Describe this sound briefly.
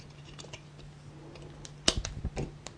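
Plastic handling noises as a TRS-80 power supply's plastic case is fitted back together and turned over: scattered light clicks, scrapes and rattles.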